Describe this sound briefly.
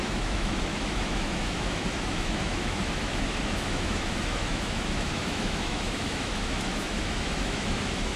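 Steady, unbroken rushing of falling water from a nearby waterfall or stream, heaviest in the low end.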